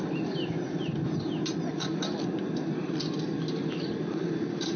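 Sharp clicks and knocks of hard crayfish shells being handled and dropped into a pot, several in quick succession over the middle and end, over a steady low rumble. A few short bird chirps in the first second and a half.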